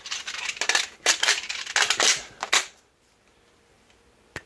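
Magazine of a Sig Sauer MPX .177 CO2 pellet rifle being slid into the magazine well, with scraping and rattling and several sharp clicks, the loudest about two seconds in as it seats. One more single click comes near the end.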